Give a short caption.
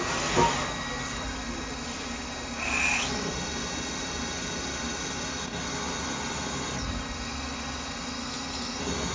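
CNC milling machine cutting with an end mill along the edge of a painted metal casting: steady spindle and cutting noise, with a few short louder scrapes.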